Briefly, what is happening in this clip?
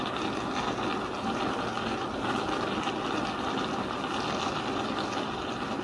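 Beef bulgogi and vegetables cooking in a stainless steel pot.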